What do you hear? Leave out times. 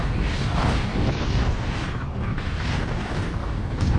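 Strong wind buffeting the microphone, with choppy waves splashing against a kayak hull.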